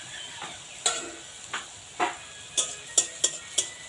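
Jackfruit pitha batter sizzling in hot oil in a karahi while a spatula spoons oil over it. The spatula clicks against the pan about eight times, closer together in the second half.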